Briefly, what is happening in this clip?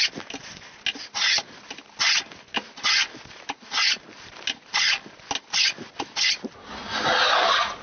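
A Stanley No. 55 combination plane cutting an ogee profile along a board's edge, its iron shaving the wood in repeated passes. A few longer strokes come first.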